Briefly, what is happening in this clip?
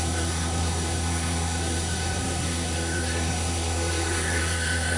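Fieldpiece VP85 two-stage rotary-vane vacuum pump running steadily with a deep hum, pulling a vacuum on an R22 air-conditioning system early in the evacuation, while the micron gauge still reads over-limit.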